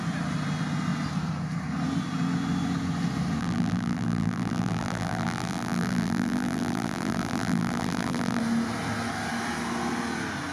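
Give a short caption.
Nissan Patrol off-roader's engine revving up and dropping back again and again as it pushes through deep mud and water, under load with its wheels churning in the mud.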